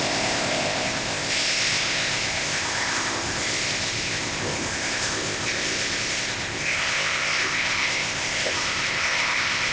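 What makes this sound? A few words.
press brake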